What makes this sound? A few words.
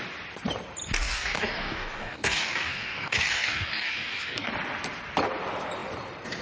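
pelota ball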